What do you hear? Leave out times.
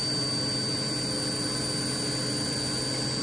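Four-axis CNC milling machine at work, its spindle turning a small end mill that cuts a pattern into a metal roller under flood coolant. A steady high whine over a constant hum.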